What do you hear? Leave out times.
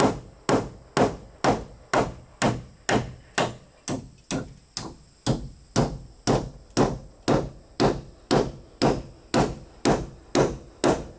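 Repeated blows of a hand tool striking building material.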